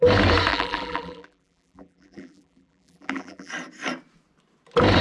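Old woodworking lathe switched on at its slowest speed: the electric motor and spindle start with a loud, rough rasping hum that dies away after about a second, and start up the same way again near the end. The rough running is taken by the owner as a bad sign.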